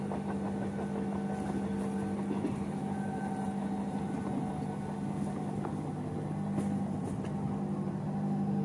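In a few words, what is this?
train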